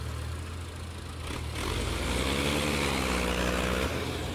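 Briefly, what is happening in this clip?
IMT tractor's diesel engine labouring as it drags a loaded log trailer through deep mud, its revs rising and falling in repeated surges.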